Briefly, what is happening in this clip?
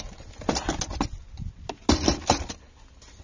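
Handling noise: plastic packaging crinkling and the rotary hammer shifting in its plastic carry case, in two main bursts.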